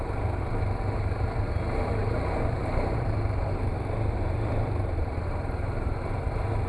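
Yamaha Fazer 250's single-cylinder engine idling at low, even revs, with no throttle blips, heard from the rider's seat.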